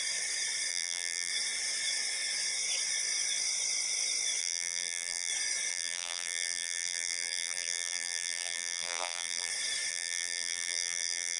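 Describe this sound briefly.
Steady, high-pitched chorus of night insects, several shrill pitches sounding together without a break. A few brief sharp sounds cut through it now and then.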